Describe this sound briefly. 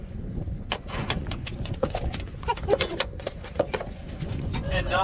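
Wind buffeting the microphone in open air, a steady low rumble, with scattered small clicks and knocks throughout.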